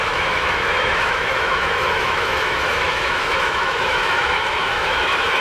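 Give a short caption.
3-rail O-scale model trains running on the track: a steady running noise of wheels and motors as a hopper freight train rolls past and a model steam locomotive comes round the curve.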